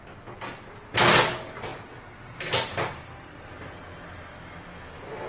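Metal baking tray being slid into an oven on its rack runners: one loud clank about a second in, then two lighter knocks near three seconds as the tray is pushed into place.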